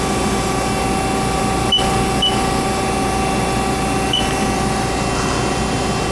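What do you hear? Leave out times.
Haas ST-30 CNC lathe control beeping at one pitch over the steady hum of the idling machine, while the operator keys in a gear change with the spindle stopped.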